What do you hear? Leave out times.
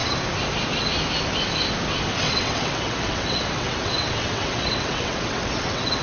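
Insects chirping outdoors.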